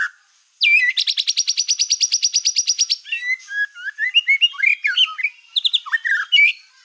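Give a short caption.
A black-tailed white-rumped shama singing.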